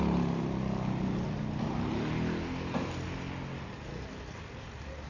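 A motor vehicle's engine running close by, then fading away over about four seconds.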